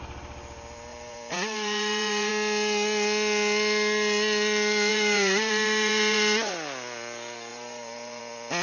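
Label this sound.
sawmill engine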